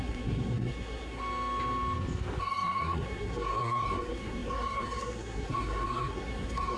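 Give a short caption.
Caterpillar 309 excavator's diesel engine running steadily.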